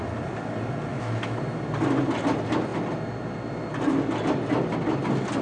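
Ricoh MP C3002 colour copier running a copy job, a steady mechanical whirr with clusters of clicks and paper rustling from about halfway in, the sharpest click a little later.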